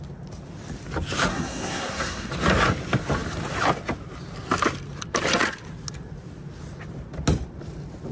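Cardboard box and boards being handled and shifted against plastic garbage bins: irregular scraping and rustling with a few knocks.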